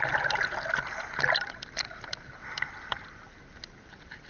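River water splashing and lapping around a camera held at the surface by a swimmer, with a few sharp splashes in the first two seconds, then quieter.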